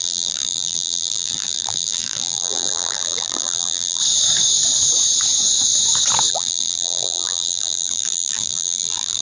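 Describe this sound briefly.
Night insects, crickets among them, chirring steadily in two high bands, with brief rustles and a few sharp clicks as vegetation is brushed and handled.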